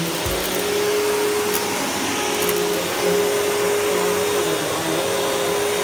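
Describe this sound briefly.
Riccar bagged upright vacuum cleaner running on carpet: a steady motor hum over a rush of air.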